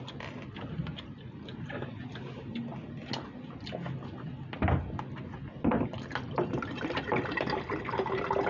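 Water poured from a plastic jug into a glass bottle, starting near the end, after two sharp knocks of the jug being handled about five and six seconds in.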